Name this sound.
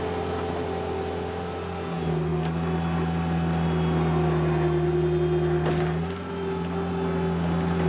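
skid steer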